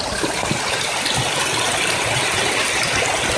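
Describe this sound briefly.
Spring water running steadily from the spouts of a stone fountain and trickling through the wet ground below, a continuous splashing and trickling.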